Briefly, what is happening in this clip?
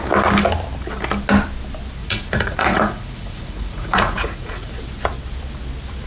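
Wired AKG earphones and their cable being handled over a cardboard phone box: a string of small clicks, taps and light knocks as the plastic earbuds and cable are lifted out and untangled.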